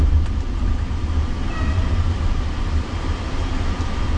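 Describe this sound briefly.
Cabin noise inside a Waymo Jaguar I-PACE electric SUV on the move.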